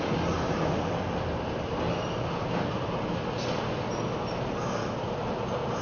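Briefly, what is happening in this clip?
Diesel locomotive moving slowly through the station.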